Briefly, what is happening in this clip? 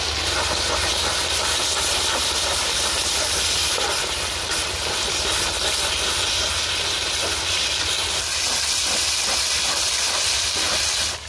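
Water poured onto a hot iron tawa of frying duck meat, sizzling and hissing loudly as it turns to steam, while a metal spatula scrapes and stirs the pieces across the pan.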